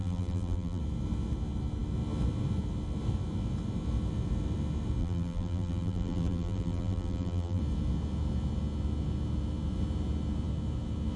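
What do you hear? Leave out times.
Cabin noise of a Boeing 737-800 climbing after takeoff, heard from a seat by the wing. The CFM56-7B turbofans run steadily at climb power: a loud, deep rumble with steady whining tones above it.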